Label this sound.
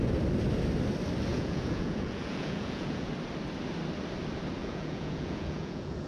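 ocean waves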